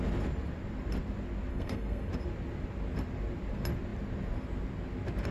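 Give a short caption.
Light scattered clicks of a piston ring being spread by hand and slipped into its groove on a new two-stroke piston.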